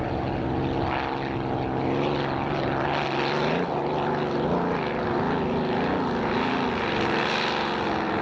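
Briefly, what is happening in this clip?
Unlimited racing hydroplanes with piston aircraft engines running at speed, a loud steady drone that rises and falls slightly as the boats pass.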